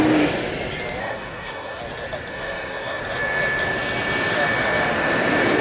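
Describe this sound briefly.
JASDF F-4EJ Kai Phantom II's twin J79 turbojets running at low power on the ground, a steady high-pitched turbine whine over a jet rush.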